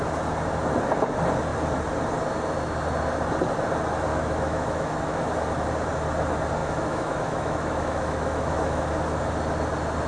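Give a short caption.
Steady running noise of an Irish Rail 29000 class diesel multiple unit at speed, as heard in the passenger saloon: a continuous rumble with a low hum.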